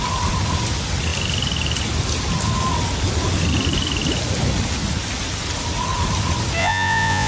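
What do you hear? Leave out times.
Thunderstorm ambience: steady heavy rain with a low rumble of thunder underneath.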